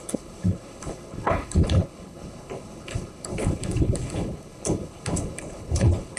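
Computer keyboard typing: separate keystroke clicks at an uneven pace, with short gaps between them.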